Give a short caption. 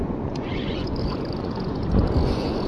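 Wind buffeting the microphone over surf washing around the wader, a steady deep rush.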